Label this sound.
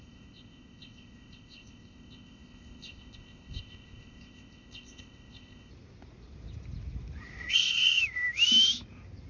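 whistle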